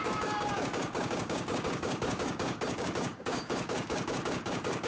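Automatic gunfire: one long, rapid burst of shots, about ten a second, with a short break a little over three seconds in.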